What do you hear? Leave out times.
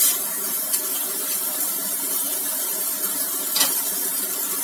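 Tofu and vegetable stir-fry sizzling steadily in a wok, with a metal spatula clicking and scraping against the pan now and then.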